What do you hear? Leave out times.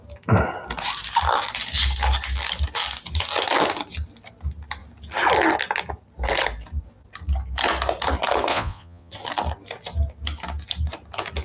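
Foil wrapper of a Magic: The Gathering Ikoria collector booster pack crinkling and tearing open in a series of crackly bursts.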